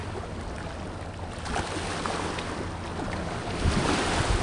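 Motor watercraft engine running steadily over waves and wind noise on the microphone, growing louder near the end.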